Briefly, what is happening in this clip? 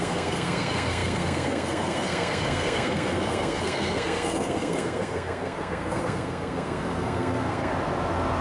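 A diesel-hauled commuter train passing close: a Metro-North F40PH-3C locomotive's engine drone gives way to the coaches' wheels clattering over rail joints, the rumble slowly fading as the train recedes.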